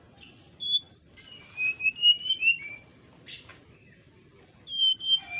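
Brown-chested jungle flycatcher singing: two phrases of clear, sliding whistled notes, the first starting about a second in and the second near the end.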